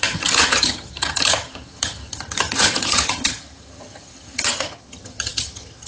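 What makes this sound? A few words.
transfer tape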